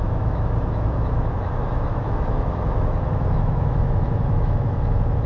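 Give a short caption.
Semi-truck diesel engine running, heard from inside the cab, its pitch shifting and briefly dipping a few times as the driver works through the gears of the manual transmission.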